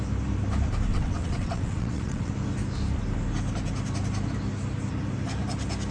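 Light, quick scratches of the coating being scraped off a lottery scratch card, bunched more thickly in the second half, over a steady low hum.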